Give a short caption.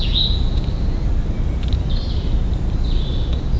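A small songbird singing.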